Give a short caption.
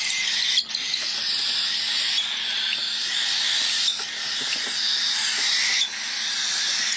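Young cockatiels begging for food during syringe hand-feeding, a continuous raspy hiss of food-begging calls.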